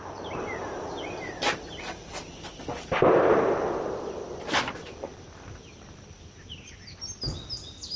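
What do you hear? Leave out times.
Clicks and knocks of a working model cannon being handled and its barrel worked with a ramrod as it is readied between shots.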